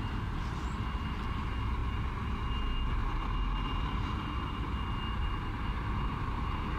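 Fire engine's diesel engine running at low revs as the truck reverses slowly into a station garage bay, a steady low rumble with a faint steady high tone above it.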